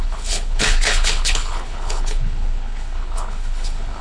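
Tarot cards being handled: a few light clicks and rustles of card stock in the first second and a half, then fainter rustling.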